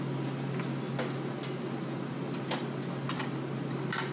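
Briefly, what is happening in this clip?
Steady low hum with about ten scattered light clicks and taps as hands handle and unhook the cervical traction halter's strap and its hardware on the spreader bar.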